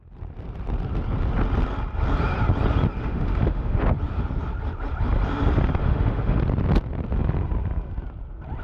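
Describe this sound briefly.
Custom electric RC rally car driven fast on asphalt, heard through its onboard camera.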